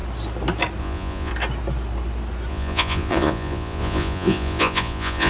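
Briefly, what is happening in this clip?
Combination wrench clicking and clinking against the harness bar's floor-mount bolt as it is turned and reset on the bolt head: a handful of sharp ticks at irregular intervals.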